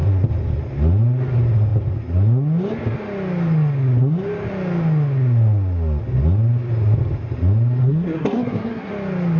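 Volkswagen VR6 engine and exhaust revved in a series of blips, about six times. Each rev climbs quickly toward about 5,500 RPM and then falls back.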